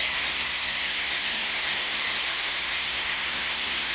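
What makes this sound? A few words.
model train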